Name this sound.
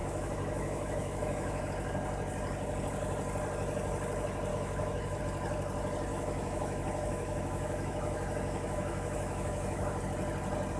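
truck engine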